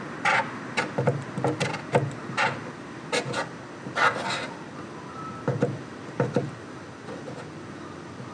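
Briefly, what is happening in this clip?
Paint marker tip scratching and rubbing on weathered wood in short, irregular strokes as letters are written, over a steady low background hum.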